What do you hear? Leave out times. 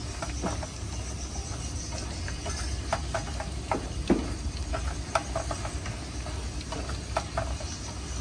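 Spatula scraping and clicking against a frying pan as meatballs and vegetables are stirred in sauce.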